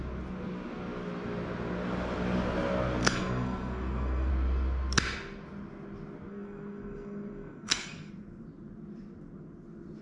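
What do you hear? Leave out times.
Plier-style dog nail clipper snipping through the tips of a dog's toenails.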